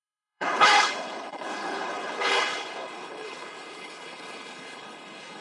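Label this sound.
vehicle horn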